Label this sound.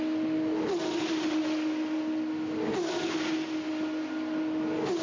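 race car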